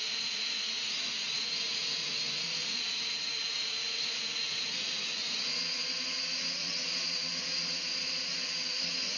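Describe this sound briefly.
Small drone's electric motors and propellers whining steadily at a high pitch.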